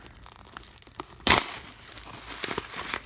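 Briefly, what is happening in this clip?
Foil-lined freeze-dried meal pouch crinkling as it is squeezed and turned in the hands.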